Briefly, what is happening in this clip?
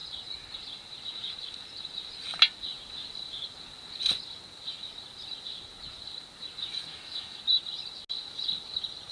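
Steady high-pitched chirring of insects.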